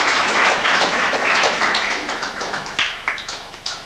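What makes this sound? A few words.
applause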